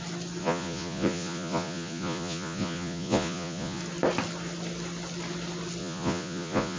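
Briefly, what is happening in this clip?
Plastic spoon stirring mashed potatoes in a bowl.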